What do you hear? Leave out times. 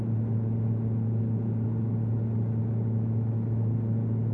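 The steady drone of a Pilatus PC-12's single Pratt & Whitney PT6A turboprop engine and propeller, heard from inside the cabin in flight. It is a loud, even low hum with a fixed deep tone that neither rises nor falls.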